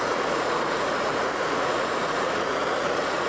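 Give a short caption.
Pneumatic air grinder running steadily with a pure brass wire wheel brushing torch-heated mild steel sheet, laying a brass coating on the metal: an even, unbroken hiss and whir, joined by the propane torch flame.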